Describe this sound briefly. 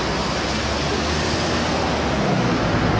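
Renault fire engine pulling out, its engine running and revving up.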